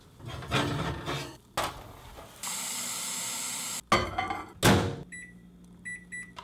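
Kitchen handling sounds ending at a microwave oven: rattling and a click as an oven is opened, a steady hiss for over a second, and two sharp clunks as a mug goes onto the microwave turntable. Then four short keypad beeps, and the microwave starts to hum steadily.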